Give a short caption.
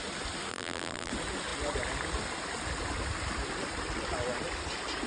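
Shallow mountain stream running and trickling over mossy rocks into a clear pool: a steady rush of flowing water.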